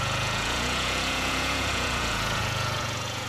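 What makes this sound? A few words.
scooter engine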